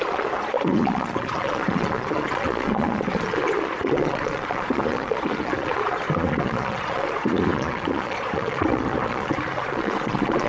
Volmerange-les-Mines, France - Bubbles in a pipe
Into the underground mine, water is entering into a pipe and makes some strange sounds. It's because of turbulence and some small bubbles.